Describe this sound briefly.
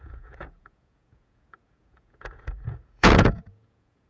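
Handling noise from an action camera being grabbed and moved on a car's open tailgate.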